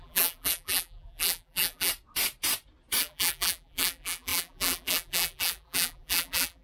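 Aerosol cleaner sprayed in quick short spurts, about three a second, each a brief hiss.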